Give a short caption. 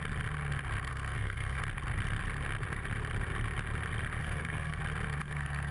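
Dual-sport motorcycle engine running under way on a gravel road, its note shifting up and down a few times with throttle and gears, over a steady rushing noise.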